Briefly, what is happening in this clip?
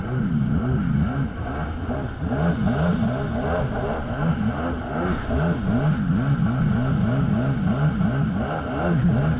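Jet ski engine running at speed, its pitch rising and falling with the throttle as the craft turns, with water spray rushing past.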